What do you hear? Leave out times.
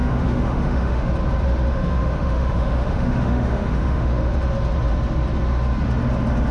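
Universal U650 tractor's four-cylinder diesel running steadily under load, heard inside the cab, mixed with the running machinery of the trailed Zmaj-Zemun 223 corn picker during corn harvesting.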